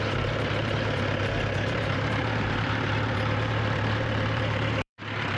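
Mahindra tractor's diesel engine running steadily as the tractor drives along, heard up close from the seat beside the bonnet. The sound cuts out for a moment about four and a half seconds in.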